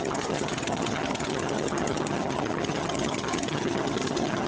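Paintball markers firing in rapid, overlapping streams: a dense, unbroken rattle of shots.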